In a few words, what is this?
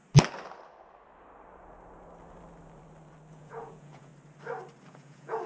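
gunshot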